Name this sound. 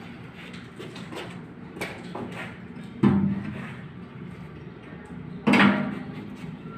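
ceramic tile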